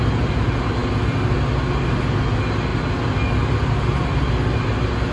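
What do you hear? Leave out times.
Diesel locomotives running with a loud, steady low drone, including a Union Pacific yard locomotive moving light toward the platform.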